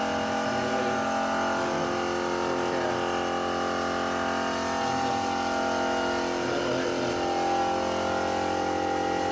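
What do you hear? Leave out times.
Air compressor running steadily to feed a paint spray gun, a humming, whining motor with a hiss of air over it.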